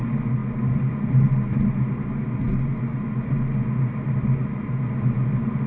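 Car engine running at a steady cruise with tyre and road noise, heard from inside the cabin.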